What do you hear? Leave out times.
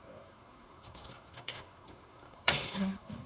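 Metal kitchen tongs clicking and knocking against a large pan as chicken pieces are turned in liquid: irregular sharp clinks.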